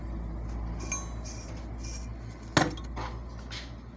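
Metal parts and tools of a water pump motor clinking as they are handled, with a few light clicks and one sharp metallic knock about three seconds in.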